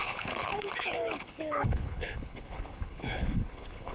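A young child's brief wordless vocal sounds with a few sharp clicks and knocks, then low, soft thumps like footsteps.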